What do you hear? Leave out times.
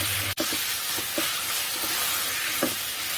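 Cubes of fatty pork sizzling in hot oil in a nonstick wok while being stir-fried, a wooden spatula scraping and turning them against the pan. A low steady hum runs under it for part of the time.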